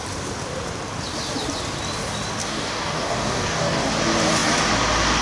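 Steady rumble of road traffic that grows louder over the last second or so, with a few faint bird chirps about a second in.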